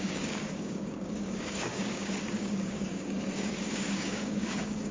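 Steady background noise with a constant low hum, and a few brief handling clicks or rustles.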